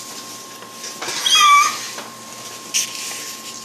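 A short, high-pitched squeal about a second in, lasting just over half a second, followed by a sharp click near the end.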